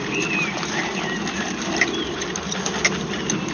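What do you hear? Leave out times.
A horse walking on a sand arena: soft, muffled hoof falls and scattered clicks of tack, over a steady low outdoor rumble.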